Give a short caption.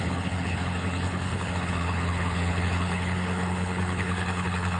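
Yanmar rice combine harvester running steadily as it cuts and threshes, its diesel engine giving a constant deep hum over the machinery's noise.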